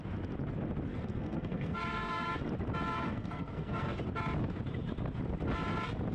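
A vehicle horn sounding in about five short toots, over the steady wind and road rumble of a moving vehicle with wind on the microphone.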